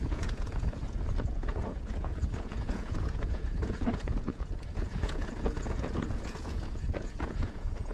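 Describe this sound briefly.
Wind buffeting the microphone while a mountain bike descends a rough dirt trail: tyres rolling over loose dirt and stones, with a constant clatter of rattles and knocks from the bike.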